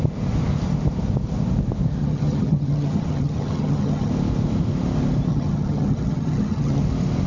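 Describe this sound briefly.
Yamaha R15 V3 motorcycle's single-cylinder engine running steadily at cruising speed, with wind noise on the helmet-mounted microphone.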